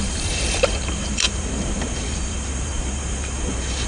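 A spinning reel's bail clicking shut once, about one and a half seconds in, after a cast, over a faint low hum.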